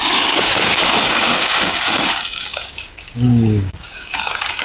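Rustling and crinkling of a plastic bag being handled, dense for about two seconds, then a man's short low hum.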